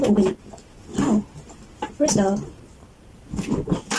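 A woman's voice in four short murmured utterances, with quiet pauses between them.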